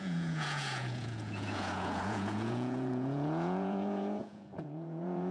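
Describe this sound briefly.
Subaru Impreza rally cars' flat-four engines revving hard, with pitch climbing and dropping through gear changes, and tyres squealing as the cars slide through corners. The sound changes abruptly several times as one pass cuts to the next.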